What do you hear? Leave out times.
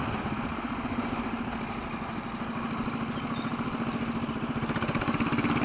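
Mini bike's small engine running while being ridden, its exhaust pulses steady.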